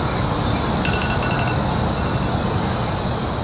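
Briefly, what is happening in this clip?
Morning outdoor ambience.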